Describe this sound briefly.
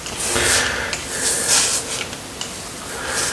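Multi-blade cartridge razor scraping over a lathered scalp in a series of short, quiet strokes. The rasp shows the blades are still catching and cutting stubble.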